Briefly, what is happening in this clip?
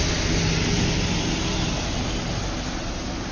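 Street traffic.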